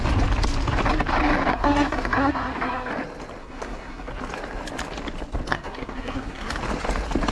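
Mountain bike riding down a rocky trail of loose stones: tyres crunching over gravel, with many quick rattles and clatters from the bike over the bumps, and wind rumbling on the microphone. It gets quieter for a few seconds in the middle, then louder again near the end.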